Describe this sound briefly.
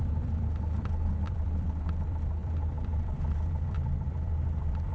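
Piper PA-28 Warrior's single piston engine and propeller running at low power, a steady loud drone heard inside the cockpit as the aircraft rolls on the runway.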